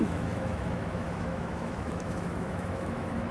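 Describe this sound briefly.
Wind and road noise from riding a bicycle along a highway, an even rushing hiss.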